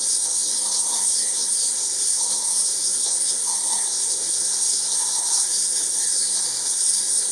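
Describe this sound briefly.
Insect chorus in the bush: a steady, high-pitched buzzing with a fast pulsing to it, and short faint calls now and then lower down.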